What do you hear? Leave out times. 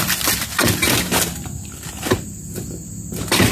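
A dodos, a chisel-bladed pruning pole, chopping into the hard frond bases of an unpruned oil palm: irregular sharp strikes, sometimes several in quick succession.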